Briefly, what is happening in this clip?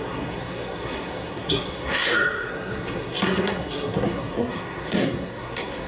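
Metal-on-metal clinks and knocks of a steel bolt and suspension parts being handled while fitting a steering knuckle to a strut: four or so sharp metallic strikes.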